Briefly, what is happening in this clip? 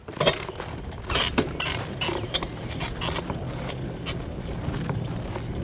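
Bicycle riding over a rough dirt trail.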